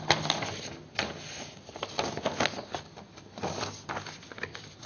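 Sheet of paper being handled: scattered soft rustles and light clicks, irregular and quiet.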